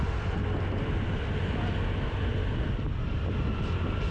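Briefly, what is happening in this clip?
Wind buffeting the microphone while riding a Honda Dio scooter, its small single-cylinder engine running steadily underneath.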